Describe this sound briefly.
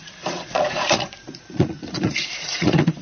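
Water poured from a small cup into a plastic jar packed with cucumbers and herbs, mixed with splashes from the basin and light knocks and clatter of plastic containers being handled.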